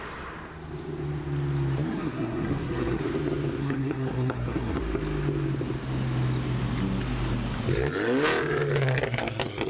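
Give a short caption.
Supercar engine running low and steady.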